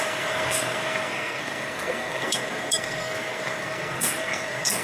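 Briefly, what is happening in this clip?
Metal lathe running with a steady hum, with scattered clinks of metal parts being handled.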